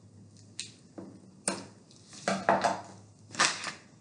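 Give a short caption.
Paintbrushes clinking and tapping against small plastic paint cups, about eight irregular sharp knocks.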